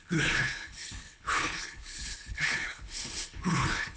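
A man panting hard, several loud breaths about a second apart, over quick thudding footfalls on a rug as he sprints on the spot with high knees.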